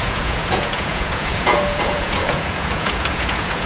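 Steady rain hiss, with scattered drops ticking on nearby surfaces.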